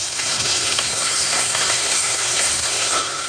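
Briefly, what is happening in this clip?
Curry leaves sizzling in hot oil in a steel pot as a tempering: a steady hiss with fine crackling.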